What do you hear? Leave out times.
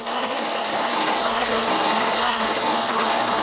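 Bernina sewing machine stitching a quilt seam at a steady speed.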